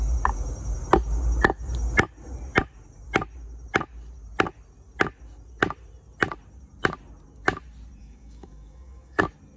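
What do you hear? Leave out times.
Batoning.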